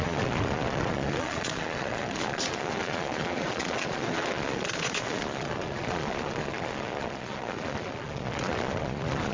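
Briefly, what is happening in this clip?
Heavy rain drumming steadily on the roof and windows of a small VW camper van, heard from inside the cabin.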